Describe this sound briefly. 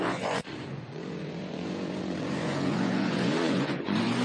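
Racing quad bikes' engines revving hard as they accelerate along a dirt track, the pitch rising and falling with throttle and gear changes.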